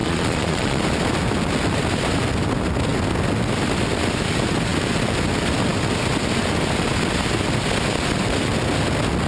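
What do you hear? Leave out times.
Quicksilver Sport 2S ultralight's engine and pusher propeller running steadily at cruise in flight, under heavy wind rush on the strut-mounted microphone.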